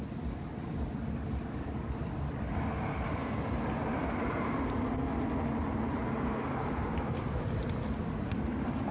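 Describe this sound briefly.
Road traffic: a steady low rumble of passing vehicles.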